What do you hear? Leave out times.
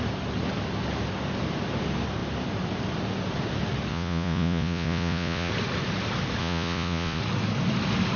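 Icebreaker under way through drift ice: a steady rush of water and broken ice churned at the bow over the low hum of the ship's engine, with wind on the microphone.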